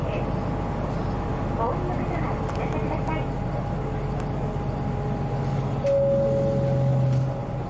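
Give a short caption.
Cabin sound of a 1996 Hino Blue Ribbon KC-RU1JJCA city bus on the move: a steady engine drone with road and running noise.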